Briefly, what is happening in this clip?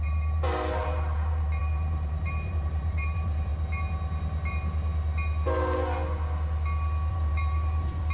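Norfolk Southern SD40-2 diesel locomotive blowing its multi-note air horn as a grade-crossing warning.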